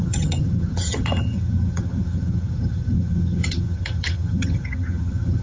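Scattered light clicks and taps of small ink sample bottles and a paintbrush being handled and set down on a desk, over a steady low hum.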